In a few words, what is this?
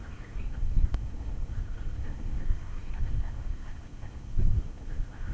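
wind, sheep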